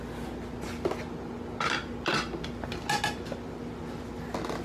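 Dishes being handled: a few sharp clacks and knocks, two close together about two seconds in and two more a second later, over a faint steady hum.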